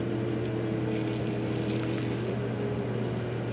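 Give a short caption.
A steady low electrical hum from a running appliance, with a few short light clicks and clinks scattered through it.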